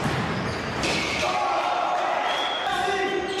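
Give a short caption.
A handball bouncing on a wooden sports-hall floor amid players' shouts and calls, all echoing in the large hall.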